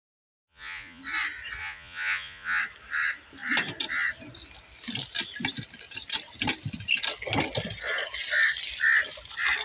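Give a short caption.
Crows cawing in a quick, even series.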